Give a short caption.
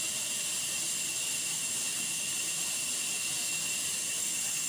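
Sawmill band saw and its old stationary flywheel engine running, a loud, steady mechanical noise with a strong high hiss.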